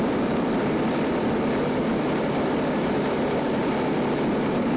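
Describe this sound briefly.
Quad bike (ATV) engine running at a steady pace, an even drone that holds level throughout.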